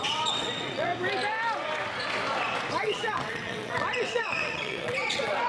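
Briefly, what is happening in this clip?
Live sound of an indoor basketball game cutting in suddenly: the ball dribbling on a hardwood court, sneakers squeaking, and players and spectators calling out.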